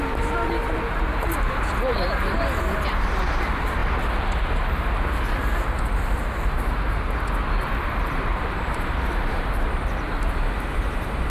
Below the vehicles on the road, Most travelers to and from the crowd, Binaural recording, Zoom H6+ Soundman OKM II